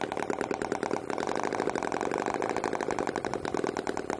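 Miniature V-twin petrol model engine running steadily, a rapid, even stream of firing pulses with a brief dip about a second in. It is probably running a bit rich.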